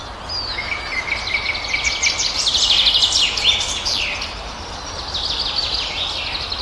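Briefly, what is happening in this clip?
Several wild birds chirping and trilling.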